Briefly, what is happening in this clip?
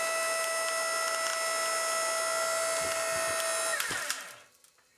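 Motor of a homemade shoe-crushing press running with a steady whine as the V-shaped ram works on a sandal.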